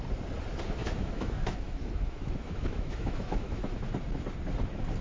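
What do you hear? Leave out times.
Heritage railway carriage running along the track: a steady low rumble with irregular clicks from the wheels on the rails, heard from the carriage window.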